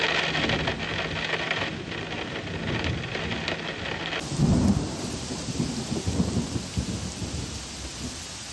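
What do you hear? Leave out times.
Thunderstorm: heavy rain falling steadily, with several loud, low rumbles that come in suddenly and die away.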